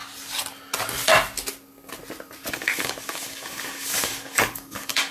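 Sheets of paper in clear plastic sleeves being handled and slid across a cutting mat: rustling with a few sharp taps, the loudest about a second in. A faint steady hum runs behind.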